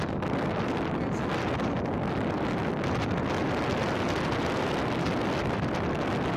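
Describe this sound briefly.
Strong wind buffeting the microphone.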